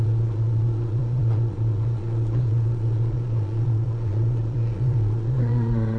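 Steady low hum of room machinery, with a single click at the start as a laptop key is tapped. Near the end comes a brief held vocal sound from a person.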